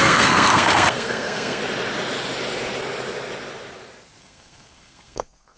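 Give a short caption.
Car driving on a dirt road.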